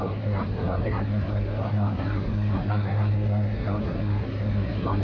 羅東林業文化園區, 羅東鎮信義里 - Tourist
in the Park, Birdsong sound, Tourist, Far from the construction site noise, Trains traveling through
Luodong Township, Yilan County, Taiwan